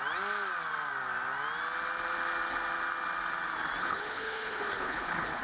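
Electric motor and pusher propeller of an FX61 flying wing, heard through its onboard camera. Its whine rises and falls twice with the throttle, about half a second in and again near the end, as the plane taxis on its landing gear. A steady rushing hiss runs under it.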